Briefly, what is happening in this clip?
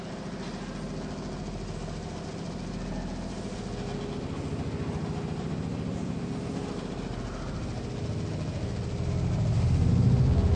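Motorised treadmill running.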